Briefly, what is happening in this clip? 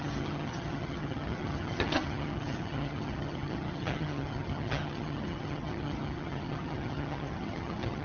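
City street traffic noise.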